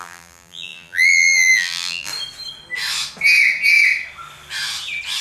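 Black-capped lory (Papuan black-capped parrot) calling: a loud, clear whistled call about a second in, then loud harsh squawks around three and a half and four seconds, with shorter screechy calls in between.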